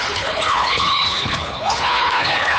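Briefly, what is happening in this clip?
Volleyball hits during an indoor rally: sharp smacks of the ball off hands and arms.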